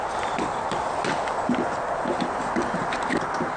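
Scattered light clicks and knocks, about a dozen irregular taps over a faint steady hiss, from handling a garden-type water hose and its fittings at a campsite hookup post. The sharpest knocks come about a second in and just before the end.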